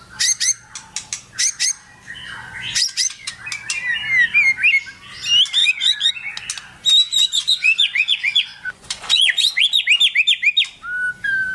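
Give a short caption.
White-rumped shama (murai batu) singing loudly and without letup: fast, varied phrases of whistles, trills and sharp chattering notes, broken by short pauses.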